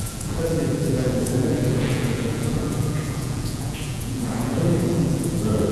Valbonnais, France - Valbonnais mine
Resonance in the Valbonnais cement underground mine. Friends are walking more and more far. It's becoming hard to understand them because of the underground cathedral reverberation.
24 May